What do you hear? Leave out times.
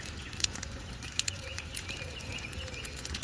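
Welcome mat burning on a stump, crackling with many irregular sharp pops over a steady low rumble.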